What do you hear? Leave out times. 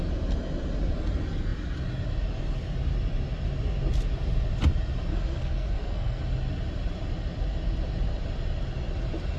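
2017 Toyota Tacoma TRD Off-Road pickup driving on a gravel road, heard from inside the cab: a steady low rumble of engine and tyres on gravel.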